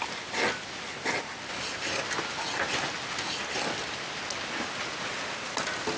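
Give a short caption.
Knives scoring pearl spot fish on an aluminium tray, with scattered sharp knocks and clatters of knife blades and fish against the metal.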